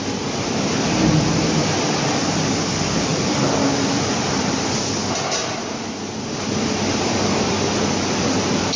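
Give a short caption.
Compressed-air paint spray guns in a steel-drum spray booth, hissing steadily over machinery noise.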